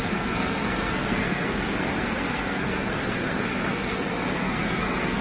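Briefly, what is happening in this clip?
Heavy diesel machinery running steadily at idle: a continuous low drone under an even engine noise.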